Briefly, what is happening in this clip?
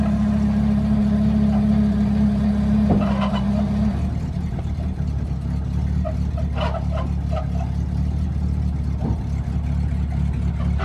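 1979 International 1924 dump truck's engine idling steadily. A steady hum from the dump hoist runs while the raised bed comes down.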